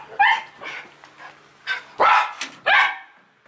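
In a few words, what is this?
dog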